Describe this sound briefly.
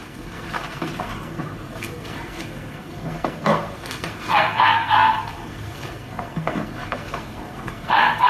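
Short, pitched animal calls.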